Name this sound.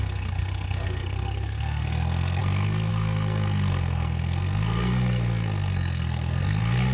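engine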